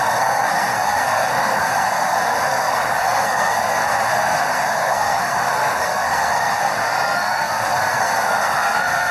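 Whitewater rapids rushing over boulders: a steady, even roar of churning river water.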